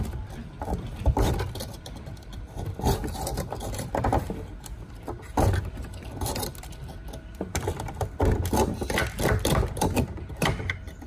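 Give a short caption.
Hand work on an old TV set: irregular knocks, clicks, rubbing and scraping.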